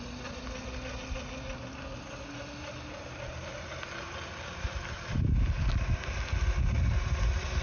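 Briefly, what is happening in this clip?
Razor MX250 electric dirt bike's motor whining faintly, its pitch rising and falling as the bike speeds up and slows down.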